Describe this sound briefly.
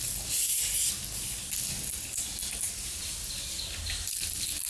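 Close-up eating sounds of rice and chicken curry eaten by hand: wet chewing and lip smacks as a string of short sharp clicks.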